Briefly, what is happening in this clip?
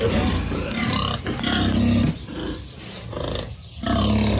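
Domestic pigs, a sow among them, screaming over and over in loud, irregular bouts.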